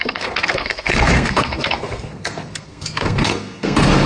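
Door hardware clicking and rattling: a run of quick clicks from a lever door handle and latch, then scattered clicks and a heavier knock with a brief rush of noise near the end as the door shuts.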